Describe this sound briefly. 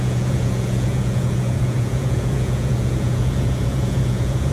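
Beechcraft Musketeer's four-cylinder piston engine and propeller droning steadily on the landing approach, heard inside the cabin.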